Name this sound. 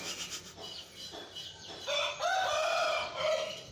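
rooster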